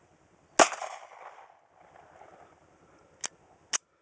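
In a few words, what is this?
pistol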